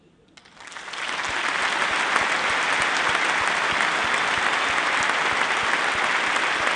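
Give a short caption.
Concert audience applauding.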